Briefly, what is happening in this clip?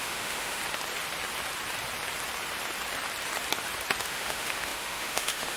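Steady rain, an even hiss with scattered sharper, louder drop hits.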